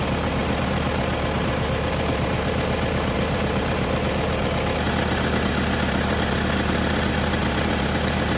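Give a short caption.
A vehicle engine idling steadily under a low hum.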